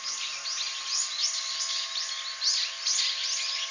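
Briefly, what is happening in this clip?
Many small birds chirping in a dense, rapid chatter, with a faint steady hum underneath.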